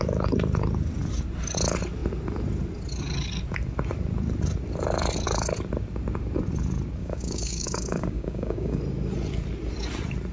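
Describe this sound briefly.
Himalayan Persian cat purring with a steady low rumble.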